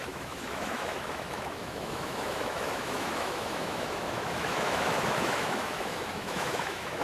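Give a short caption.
Surf breaking on a sandy beach.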